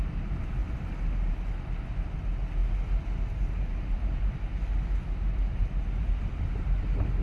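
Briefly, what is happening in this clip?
Wind buffeting the microphone over a steady low rumble from a large container ship and the tug working alongside it, with the sea washing around the breakwater.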